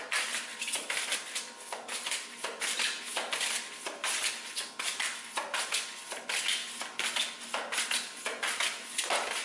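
A deck of oracle cards being shuffled by hand: a run of crisp, papery card swishes, about two a second.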